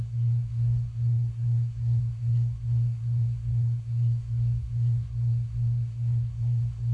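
A low steady hum that throbs evenly, about three times a second.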